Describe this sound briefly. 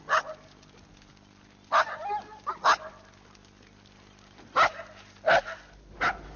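Dogs barking: about twenty short, sharp barks in irregular bursts, with brief pauses between the bursts.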